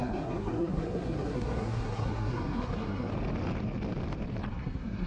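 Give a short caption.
Launched roller coaster running at speed, recorded on board.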